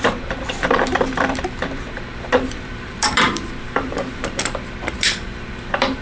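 Hard plastic and metal parts of a water sampler being handled: a metal coupler and nut worked by hand and with pliers on rubber tubing through a plastic end cap. Irregular clicks, clinks and rubbing, with a few sharper clinks in the second half.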